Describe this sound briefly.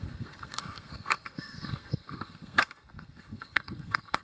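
Irregular clicks and light knocks of hands handling an opened netbook's plastic casing and pulling its internal cables loose, over low handling rumble.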